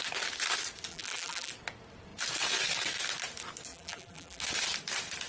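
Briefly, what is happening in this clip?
Small plastic zip bags of diamond painting drills crinkling as they are handled and shuffled through, in several bursts with short pauses between.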